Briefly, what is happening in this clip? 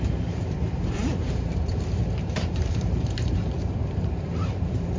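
Steady low hum inside a JR 383-series electric express car at a standstill, likely its on-board equipment and air conditioning, with scattered light clicks and knocks.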